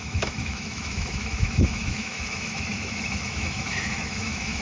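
A steady motor hum over a low rumble, with a sharp click and then a soft knock about one and a half seconds in.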